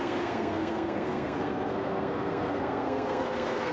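Racing truck engines running at speed on a dirt oval, a steady drone whose pitch wavers slightly.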